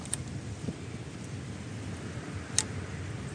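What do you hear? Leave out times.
Fingers rubbing and pressing a vinyl decal onto a metal locomotive tank, with a few scattered light clicks and crackles from the clear transfer tape.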